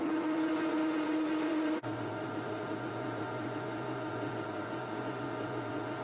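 Metal lathe running, spinning a rifle barrel in its four-jaw chuck: a steady motor and gear hum with several steady tones. About two seconds in the tone changes abruptly, a higher tone dropping out and a lower one taking over.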